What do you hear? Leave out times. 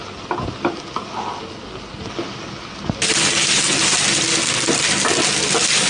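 A spatula taps and scrapes faintly through rice in a nonstick pan.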